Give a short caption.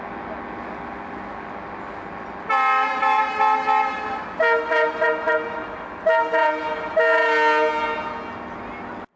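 Steady running noise of a moving passenger train.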